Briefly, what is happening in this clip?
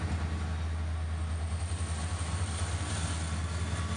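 Approaching diesel freight locomotives, including Southern Pacific units, sounding their air horn.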